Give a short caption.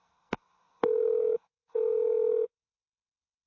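Telephone ringing tone heard down the line as a call is placed: a couple of line clicks.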